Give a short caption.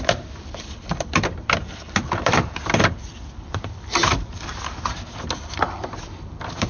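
Plastic steering-column shroud of a 2004 Chevy Tahoe being pried apart with a plastic trim tool.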